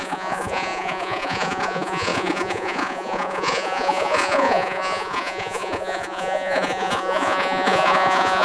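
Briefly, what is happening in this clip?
Many overlapping voices of small children and adults chattering in a large room, with no single clear speaker.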